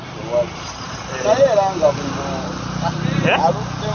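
Scattered talking by nearby voices over a steady low engine drone, which grows somewhat louder near the end.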